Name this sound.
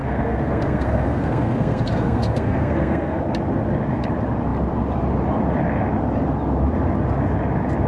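vehicle engine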